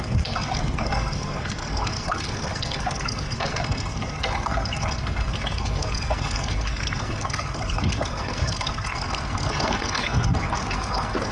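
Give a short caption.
Steady trickle and splash of running water into a garden pond, with occasional brief low bumps.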